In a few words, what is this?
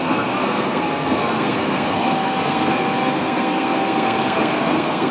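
sewing machine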